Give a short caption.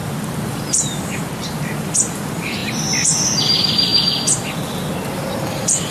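Birds chirping: many short, sharp chirps.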